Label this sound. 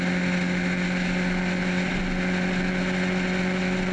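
motorcycle engine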